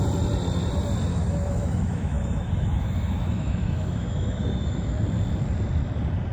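Radio-controlled helicopter flying some distance away: a faint, steady whir of its electric motor, rotor and 3D-printed PETG carbon-fiber main gear, running quietly under a low rumble of wind on the microphone.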